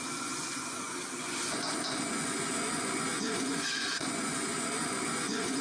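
An aluminium cooking pot lifted off the iron grate of a gas stove: a few knocks and scrapes of metal on metal from about one and a half seconds in, over a steady rushing noise.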